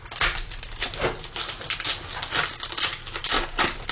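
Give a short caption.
Foil wrapper of a Panini Select football card pack being torn open and crinkled by hand.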